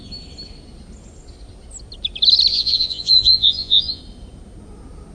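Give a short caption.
Birdsong.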